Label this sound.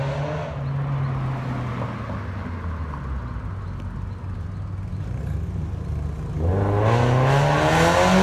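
car exhaust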